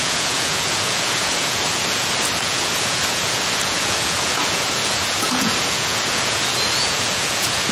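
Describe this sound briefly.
A steady, even rushing noise.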